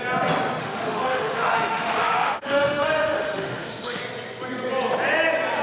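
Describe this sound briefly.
Basketball game in a gym: the ball bouncing on the wooden court amid players' calls and voices, echoing in the large hall.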